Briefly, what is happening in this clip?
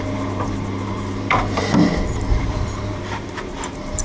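A few sharp clicks and knocks as a door with a metal latch is opened and pushed through, over a low steady hum.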